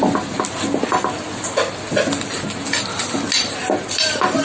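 A spatula scraping and tapping against a stainless steel cake ring and a bowl while spreading whipped cream: irregular clicks and light knocks, some with a brief metallic ring.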